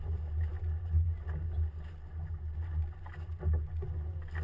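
Water splashing and sloshing in and around a swamped voyageur canoe as it is bailed out, in several sudden splashes, over a steady low rumble of wind on the microphone.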